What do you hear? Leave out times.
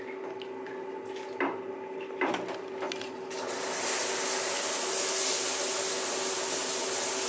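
Seoul Stone handheld shower head spraying water onto tile on its smaller-splash setting.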